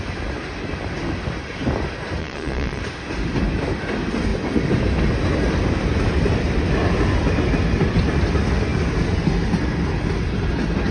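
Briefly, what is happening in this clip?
Freight train of open-top hopper cars rolling past on the track: a steady rumble of steel wheels on rail, with sharper clacks over the rail joints in the later part.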